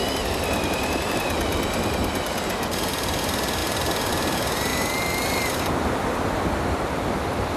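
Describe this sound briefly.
Cordless drill driving the handle of a Penn Senator 14/0 big-game reel, winding in line: a steady motor whine whose pitch drifts up and down as the load changes.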